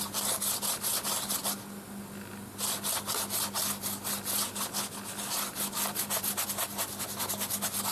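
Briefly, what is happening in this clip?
Flat paintbrush stroking wet paint back and forth across a paper page in quick, even strokes, blending the colours.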